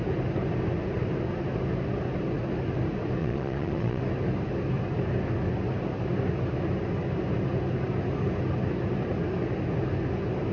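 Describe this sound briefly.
Semi truck diesel engine idling: a steady low drone with no change in pitch or level.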